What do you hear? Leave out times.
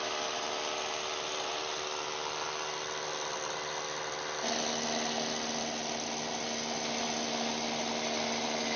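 Hammer drill boring anchor holes into a concrete floor, running continuously with a steady motor drone.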